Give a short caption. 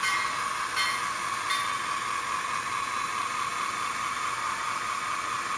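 Sound decoder of a Bachmann HO geared steam logging locomotive (Shay or Climax) playing rapid, steady steam chuffing through the model's small speaker as it runs.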